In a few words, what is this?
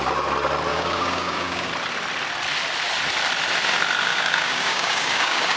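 SUV engine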